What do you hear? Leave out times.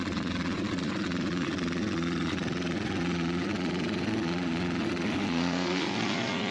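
Turbocharged 5.3-litre LS V8 in a 1993 Chevy 1500 pickup under acceleration. The engine pitch climbs and drops back as it goes through gears.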